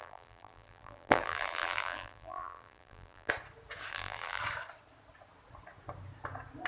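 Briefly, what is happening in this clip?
Silicone spatula stirring and scraping thick cocoa cake batter around a plastic mixing bowl.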